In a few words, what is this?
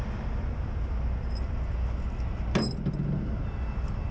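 truck engine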